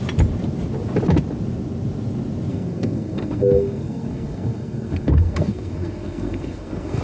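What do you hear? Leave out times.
Car cabin sounds as the Lexus RX350h is shut down.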